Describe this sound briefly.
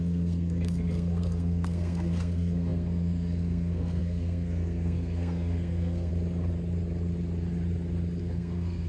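A boat's engine idling with a steady low hum.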